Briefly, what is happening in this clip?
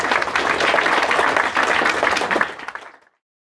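Audience applauding: a few scattered claps.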